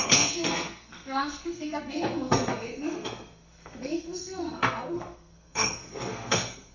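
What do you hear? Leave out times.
Cups and dishes clinking and knocking against each other and a cupboard shelf as they are put away in a kitchen cabinet, a string of separate sharp clinks.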